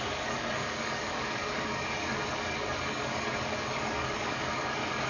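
Cook & Beals honey-extracting spinner running on its belt drive, pretty noisy: a steady whir with faint, steady whining tones, which the owner takes for a dry bearing.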